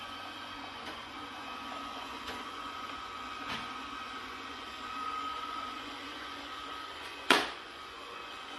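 Robot vacuum cleaner running across a tile floor: a steady motor hum with a thin whine over it. A single sharp knock comes near the end.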